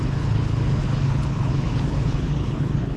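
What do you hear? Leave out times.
Outdoor city street ambience: a steady low rumble of road traffic.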